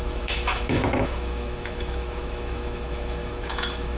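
Small hard clicks and taps of a plug being fitted by hand into a Zenith carburetor body: two sharp clicks about half a second and a second in, and a few fainter ones near the end.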